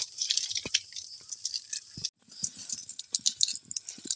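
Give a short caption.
Green leaf strips rustling and crackling as they are wrapped and pulled tight around a wooden pole to lash it to a stake, with scattered small clicks and taps.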